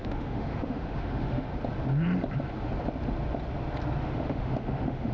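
Steady engine and driving noise heard from inside a 4x4's cab as it drives across a grass field, with a short rising tone about two seconds in.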